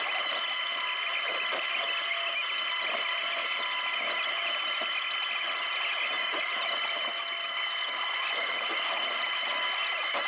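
Takeuchi TB290 excavator's diesel engine and hydraulics running steadily while the bucket digs soil, heard from inside the cab. A constant high whine runs throughout, with a few light knocks from the digging.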